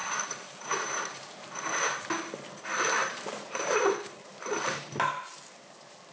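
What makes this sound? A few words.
coffee grinder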